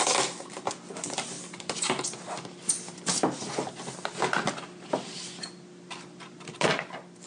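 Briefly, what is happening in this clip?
Hands handling and opening a GoPro Hero 3 retail box of cardboard and clear plastic: scattered clicks, taps and crackles.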